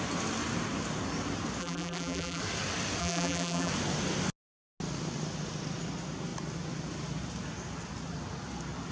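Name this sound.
traffic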